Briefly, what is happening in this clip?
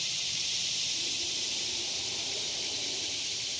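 Cicadas in a dense summer chorus.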